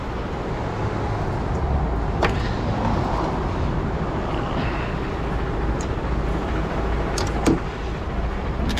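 Truck diesel engine idling steadily, with a few sharp clicks and knocks of hand work, the loudest near the end.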